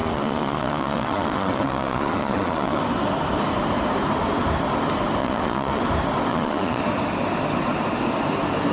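Steady ambient rumble and background noise with no distinct events, level throughout.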